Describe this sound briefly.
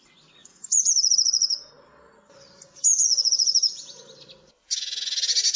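Eurasian blue tit calling.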